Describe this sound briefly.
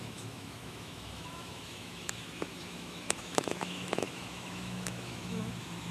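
Handling noise on a phone's microphone.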